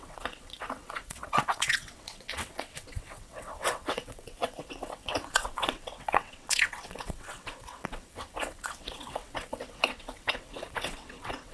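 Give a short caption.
Biting into and chewing a dense bagel sandwich filled with green-onion egg mayonnaise. Many short wet mouth clicks and smacks, with louder bites now and then.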